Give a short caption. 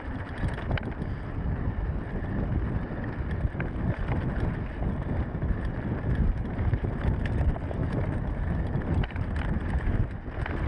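Mountain bike ridden fast on a dirt track: loud wind buffeting the action camera's microphone over the rumble of knobby tyres on gravel, with occasional short rattles and clicks from the bike over bumps.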